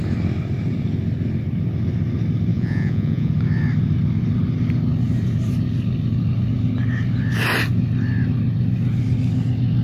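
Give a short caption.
Diesel locomotive of a passenger train approaching, its low engine drone growing steadily louder.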